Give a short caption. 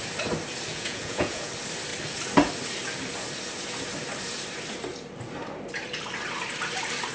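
Metal kitchenware clanking.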